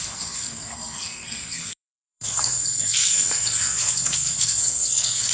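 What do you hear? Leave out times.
Steady high-pitched drone of insects, with a few sharp clicks.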